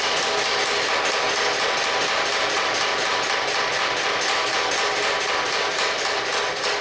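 Belt-driven mechanical power hammer striking a glowing steel billet in a rapid, even run of blows, with metal-on-metal clatter from the machine.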